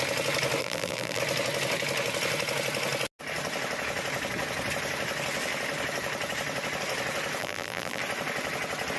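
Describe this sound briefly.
An engine running steadily at a constant speed, with a fast even pulsing.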